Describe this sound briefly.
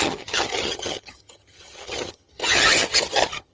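Cardboard box and foam packing being torn, scraped and pulled apart by hand in irregular crunching bursts.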